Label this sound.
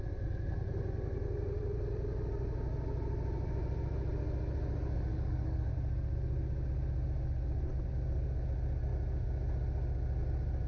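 motorcycle engine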